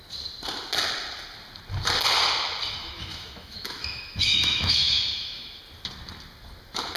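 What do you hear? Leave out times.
Squash rally.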